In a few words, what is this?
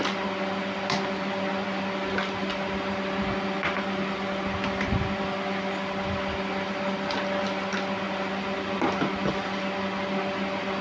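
plastic toys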